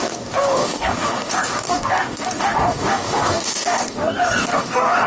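A pack of rabbit-hunting beagles baying in the distance: many short, overlapping, rising-and-falling cries. This is the hounds giving tongue as they run a rabbit's scent line.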